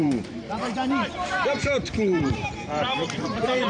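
Shouting on a children's football pitch: short, overlapping calls from the coach and young players, some of them high-pitched.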